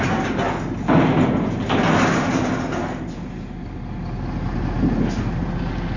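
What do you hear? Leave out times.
Hook-lift truck's engine running as its hydraulic arm raises and tips a scrap-metal bin. Several louder noisy bursts of scrap sliding and clattering out of the bin come through over the engine.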